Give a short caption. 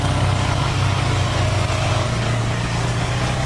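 Vehicle engine running with a steady low hum.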